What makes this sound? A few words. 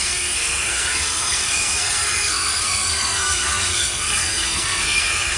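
angle grinder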